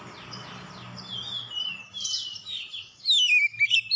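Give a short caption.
Oriental magpie-robin singing: loud bouts of rapid, varied whistled phrases, about five of them with short pauses in between.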